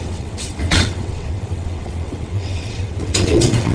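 Clothes dryer being restarted: a sharp click, then the machine's low, steady motor hum, which grows stronger near the end as the drum gets going.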